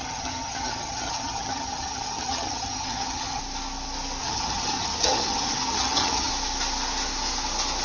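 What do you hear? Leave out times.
LiuGong single-drum road roller's diesel engine running steadily as the roller drives slowly along the road, with a strong low hum.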